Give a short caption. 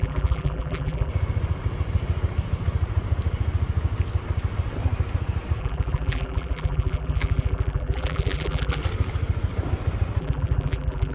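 Motorcycle engine idling steadily.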